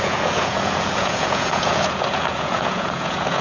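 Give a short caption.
2007 Chevrolet Silverado 2500HD's 6.0-litre gas V8 running as the pickup drives slowly across gravel, its tires crunching on the stones.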